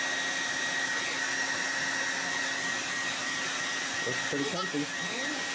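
Handheld hair dryer running steadily, blowing on a baby goat's coat to dry it, with a thin high whine over the rush of air.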